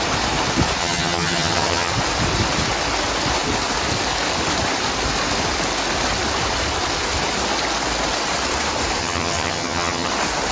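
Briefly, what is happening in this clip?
Small waterfall pouring through a narrow chute in sandstone rock into a pool, a steady rushing splash. A few low bumps stand out over it.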